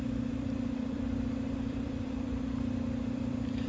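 A car running with a steady mechanical hum and a constant droning tone over a low rumble.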